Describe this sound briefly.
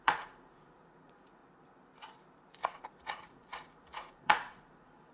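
Chef's knife chopping spring onions on a wooden cutting board: irregular sharp knocks of the blade on the board, coming in quick runs with short pauses between them.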